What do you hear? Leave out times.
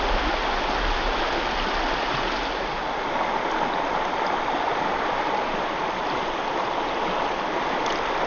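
Small freestone mountain stream running over rocks: a steady rush of water.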